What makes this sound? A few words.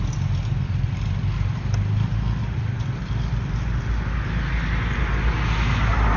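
vehicle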